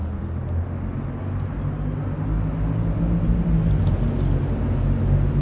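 Street traffic with a motor vehicle's engine running low and steady, growing steadily louder as it draws near.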